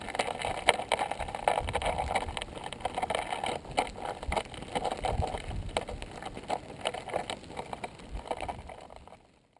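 Crackling and ticking of a small pahoehoe lava breakout as its cooling glassy crust cracks and shifts, over a steady rough hiss. The sound fades out near the end.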